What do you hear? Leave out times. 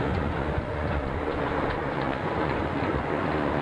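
Narrow-gauge train running along the track, heard from aboard its diesel locomotive: a steady mix of engine and wheel noise, with faint whining tones that slowly drift in pitch.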